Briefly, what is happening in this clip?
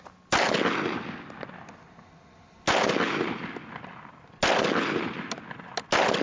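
Nine shots from a Glock 17 9 mm pistol, each with a long fading tail.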